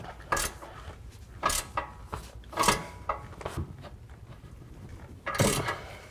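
18 mm ratcheting wrench tightening a truck's body mount bolt: a few short metallic clicks and rasps about a second apart, the longest and loudest one about five and a half seconds in.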